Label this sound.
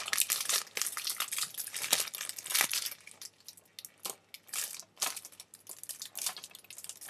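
plastic wrap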